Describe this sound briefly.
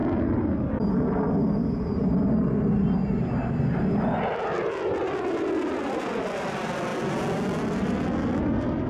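Mitsubishi F-2 fighter's single afterburning turbofan jet engine running loud as the jet flies display manoeuvres.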